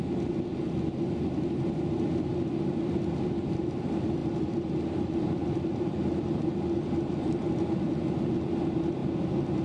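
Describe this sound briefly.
Steady cabin drone of a Boeing 737 airliner in flight: jet engine and airflow noise with a strong low hum.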